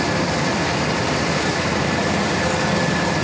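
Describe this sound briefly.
Label press running: a steady mechanical drone and hiss with a faint, steady high whine.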